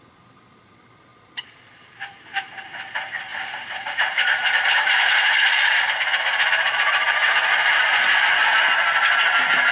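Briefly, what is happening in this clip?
Sound decoder in a model Alco DL-109 locomotive, playing a simulated startup of twin Alco 539 diesel prime movers through its small onboard speaker, thin and with little bass.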